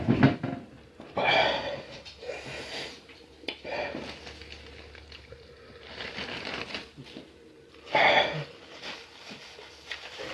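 A man huffing, wheezing and sniffing in short, noisy breaths as his mouth burns from a super-hot pepper chip. The loudest breaths come right at the start and again about eight seconds in.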